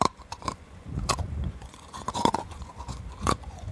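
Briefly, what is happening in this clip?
Close-miked biting and chewing of dry, fully roasted nkumt lumps: a run of sharp, irregular crunches as the hard pieces crack between the teeth, with chewing in between.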